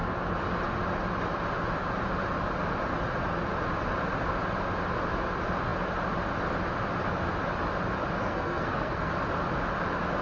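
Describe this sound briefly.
Steady road and tyre noise with engine hum inside a moving car's cabin, with a faint steady whine.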